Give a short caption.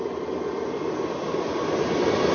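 Regional electric multiple-unit train approaching and passing close by at speed.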